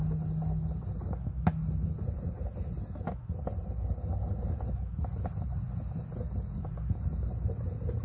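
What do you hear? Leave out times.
Thin wooden stick scrubbing cleaning paste over a coin clamped in a metal holder on a wooden bench.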